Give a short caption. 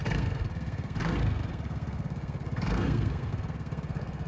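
2010 Vespa GTS 300 i.e. Super scooter's single-cylinder four-stroke engine idling steadily, with three short blips of the throttle in the first part, each rising and falling in pitch.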